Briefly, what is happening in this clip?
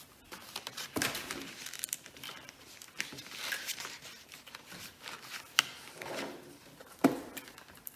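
Irregular rustling and light knocks of stiff card and paper being handled as small twist ties are worked through the holes of a punched card panel.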